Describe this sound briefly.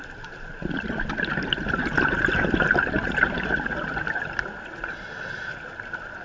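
Scuba diver breathing through a regulator underwater: a short hiss on each inhalation.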